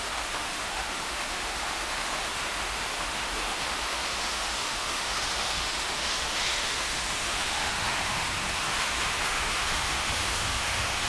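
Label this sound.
rain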